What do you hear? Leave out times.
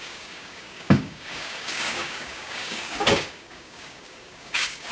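Household handling sounds.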